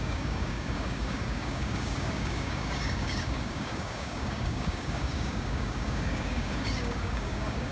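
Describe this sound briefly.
A steady wash of wind and river water.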